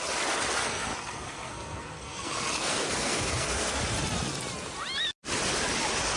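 Small sea waves washing in the shallows, swelling twice, with wind buffeting the microphone. The sound drops out for a moment about five seconds in.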